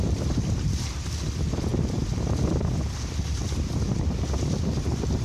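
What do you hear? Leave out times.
Wind buffeting the microphone over the low, steady rumble of a fishing boat at idle, with water splashing and lapping at the hull where a beluga whale is at the surface.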